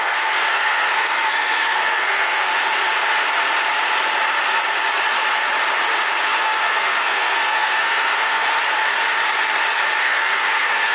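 Circular looms weaving plastic tape into tubular woven-bag fabric, running together as a steady, dense mechanical noise with a few constant whining tones over it.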